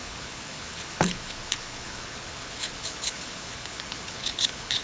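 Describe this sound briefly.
A thin plastic stick poked and wiggled in the gap under a door, making scattered light clicks and taps.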